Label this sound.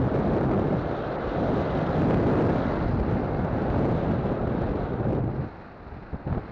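wind noise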